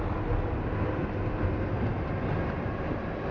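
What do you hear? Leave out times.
Steady rumbling hum of an underground railway station, with an escalator running.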